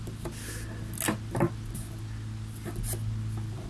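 Small neodymium magnet spheres clicking together as sheets of them are pinched into shape by hand: a handful of sharp clicks spaced irregularly, about a second apart.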